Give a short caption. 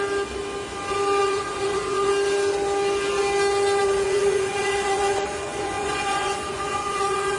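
Spindle motors of a multi-head CNC wood-carving router running together: a steady high-pitched whine with a rough haze of the bits cutting into wood beneath it.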